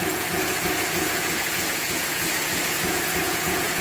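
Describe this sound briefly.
Double-lane aerosol can bottom production line running at speed: conveyors and machinery giving a loud, steady mechanical hum with a fast, regular pulsing beat.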